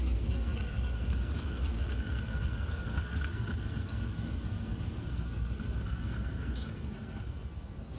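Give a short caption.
Diesel-electric freight locomotives, including new GE AC44i units, shunting slowly through a rail yard: a deep engine rumble that fades gradually.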